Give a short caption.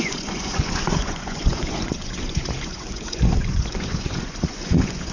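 Water trickling and running down a wet rock gully, a steady hiss, with gusts of wind buffeting the microphone and scattered knocks and scrapes of scrambling over rock.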